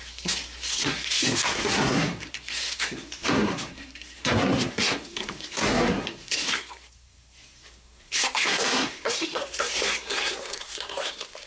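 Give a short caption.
Irregular thuds and knocks with some clatter, as things are banged and moved about inside a wooden shack.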